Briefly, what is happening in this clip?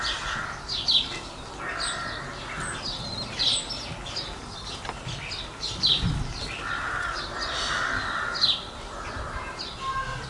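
Small garden birds chirping: many short, sharp high chirps repeating throughout.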